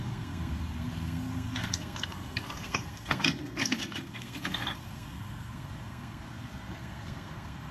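A quick run of mechanical clicks and knocks over a low, steady rumble.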